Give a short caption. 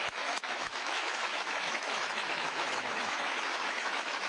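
A large audience applauding steadily, dense clapping throughout.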